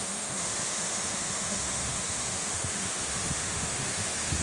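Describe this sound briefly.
Steady rush of small waterfalls spilling over rock ledges into a stream's pools, an even hiss that does not let up.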